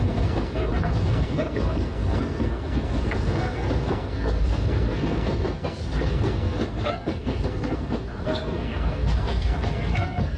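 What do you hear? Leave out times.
On-board running sound of a Sotetsu 5000-series leading motor car at speed: a steady rumble from the right-angle cardan drive bogies and the Toyo Denki VVVF inverter, with clickety-clack over the rail joints.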